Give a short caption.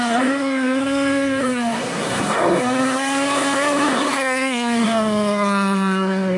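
Rally car engine on a gravel stage at full throttle, its pitch climbing and dropping again and again as it shifts gears and lifts off for corners, with gravel spraying from the tyres.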